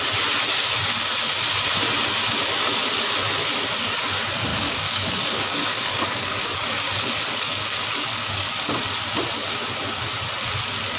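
Chopped tomatoes and browned onions sizzling in hot oil in a non-stick pan as they are fried down for a masala, stirred with a spatula that scrapes against the pan. A steady hiss that eases slightly, with a couple of light knocks about nine seconds in.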